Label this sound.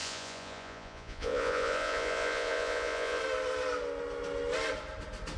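steam locomotive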